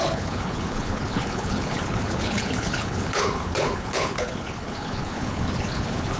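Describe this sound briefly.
A large pot of vegetable korma cooking on the burner as coconut milk is stirred in: a steady sizzling hiss.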